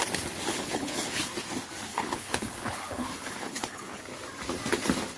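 A crowded flock of domestic pigeons feeding on scattered grain, with many quick, irregular wing flaps and scuffling.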